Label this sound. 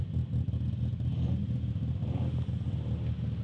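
car engine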